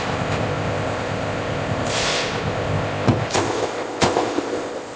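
A steady workshop hum with a falling hiss, then from about three seconds in, four sharp metallic strikes at uneven intervals.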